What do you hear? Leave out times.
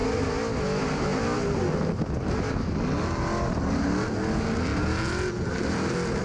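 Formula Drift Mustang RTR's V8 engine heard from inside the cabin during a drift run, revving up and down over and over in quick sweeps.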